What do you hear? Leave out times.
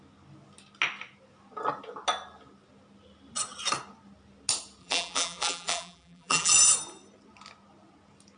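Steel spoon tapping raw eggshells to crack them, and shells breaking open over a ceramic bowl: short sharp clicks in small clusters.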